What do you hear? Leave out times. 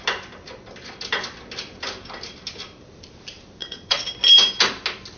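Socket ratchet wrench clicking faintly in several runs of quick strokes as it unthreads mounting bolts, with a few single clicks and taps between the runs.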